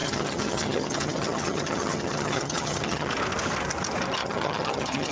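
Tractor-drawn potato digger at work: a steady engine with a continuous fast clatter from the shaking grid as soil and potatoes pass over it.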